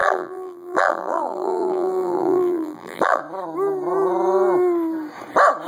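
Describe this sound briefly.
A dog barking and howling in turns: a few short, sharp barks.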